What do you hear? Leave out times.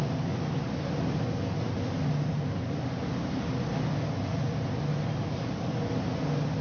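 A steady, loud low hum with a rumble, unbroken throughout, with no shots or voices standing out.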